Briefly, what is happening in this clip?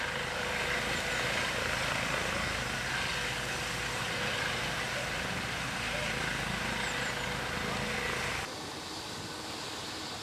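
Eurocopter EC135 air-ambulance helicopter hovering low: steady turbine whine and rotor noise.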